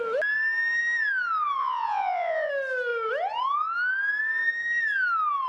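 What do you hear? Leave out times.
Police car siren in a slow wail.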